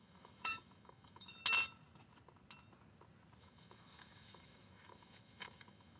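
Hard metal parts clinking together with a short bright ring. There is one clink just under a second in, a louder one about a second later, and a smaller one near three seconds, followed by a few faint taps.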